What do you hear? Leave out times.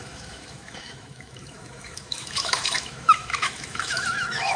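Water splashing and dripping into a plastic basin as a baby monkey is washed by hand: irregular small splashes and drips.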